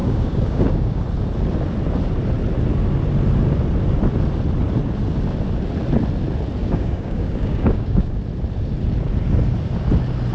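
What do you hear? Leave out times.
Wind buffeting the microphone of a camera on the bonnet of a vehicle driving along a snow-covered road, over a steady low rumble, with a few short sharp knocks.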